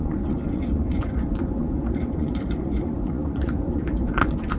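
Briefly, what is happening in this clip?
A cat chewing dry kibble: irregular crisp crunches, a few louder than the rest, over a faint steady low hum.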